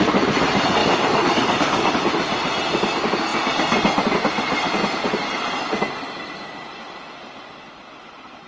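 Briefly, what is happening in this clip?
JR Freight EF210 electric locomotive passing at speed with a long train of container flat wagons. A brief pitched tone falls slightly as the locomotive goes by.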